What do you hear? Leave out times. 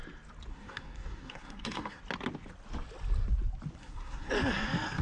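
Knocks and clatter on a small aluminium boat's hull and deck as a freshly caught queenfish and fishing gear are handled.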